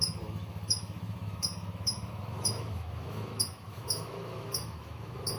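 High-pitched chirping: a short call that falls slightly in pitch, repeated about twice a second, over a steady low hum.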